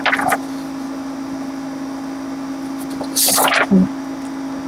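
A sheet of scrapbook paper rustling as it is handled right up against the webcam microphone, with one louder rustle just past the middle. A steady electrical hum runs underneath.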